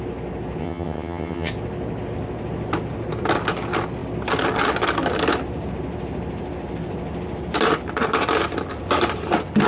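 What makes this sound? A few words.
pencils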